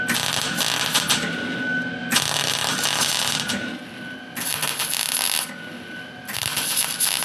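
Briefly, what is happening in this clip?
MIG welder tacking sheet-metal body panels with spot welds and short stitches.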